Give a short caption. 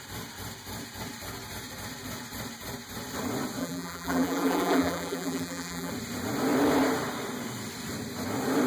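Twin-turbo 4.6-litre two-valve Ford V8 on MMR Stage 3 turbo cams idling with an uneven, pulsing lope.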